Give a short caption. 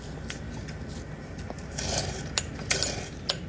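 Mason's hammer tapping a flagstone to trim it to shape.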